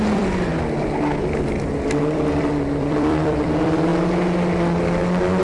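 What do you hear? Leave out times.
Formula Ford's Ford Kent crossflow four-cylinder engine at racing revs, loud from the cockpit.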